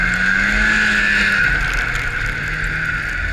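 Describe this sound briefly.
Snowmobile engine running under load, its pitch repeatedly rising and falling as the throttle is opened and eased off, with a steady high whine above it.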